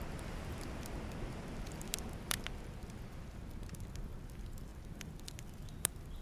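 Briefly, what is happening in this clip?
Wood campfire crackling, with irregular sharp pops from the burning logs.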